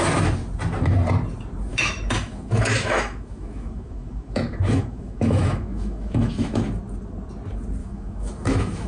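Kitchen handling noises: a short burst of rubbing or rustling at the start, then scattered knocks and taps of things being picked up and set down.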